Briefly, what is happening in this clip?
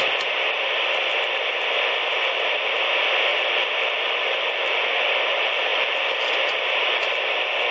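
CB radio tuned to channel 19 (27.185 MHz), with no station coming in, giving steady static hiss from its speaker.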